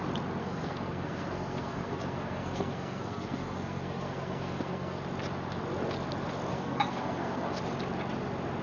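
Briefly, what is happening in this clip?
Outdoor ambience of steady distant town traffic.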